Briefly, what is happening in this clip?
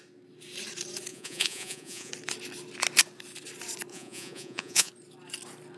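A small paper note being torn up by hand: a series of sharp rips.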